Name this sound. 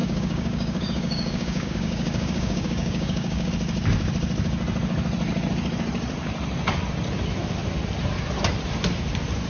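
vehicle engine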